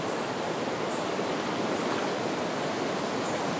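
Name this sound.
wind and water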